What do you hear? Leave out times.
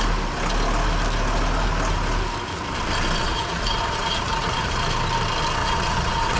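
Deutz DX 90 tractor's air-cooled six-cylinder diesel engine running steadily as the tractor drives slowly, its level rising and falling a little.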